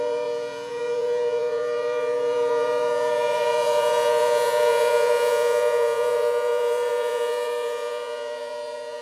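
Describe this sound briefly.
ACA Hurricane MKII 130 rotating outdoor warning siren sounding its steady Alert tone, the pitch held constant.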